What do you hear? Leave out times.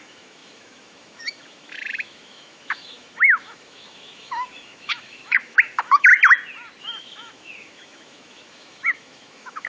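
Recorded birdsong: songbird chirps and short warbling phrases in irregular clusters.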